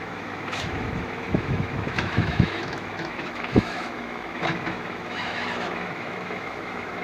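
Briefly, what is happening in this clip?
Small electric desk fan running with a steady hum.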